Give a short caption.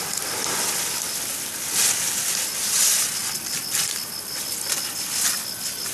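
Insects trilling on one high pitch, coming and going, with irregular close rustling and light clicks throughout.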